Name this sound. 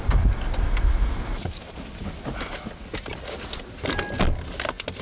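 car interior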